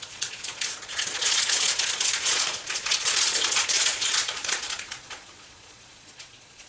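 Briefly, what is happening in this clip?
Rapid, continuous clicking of a utensil beating eggs in a bowl, mixing the beaten whites and yolks together.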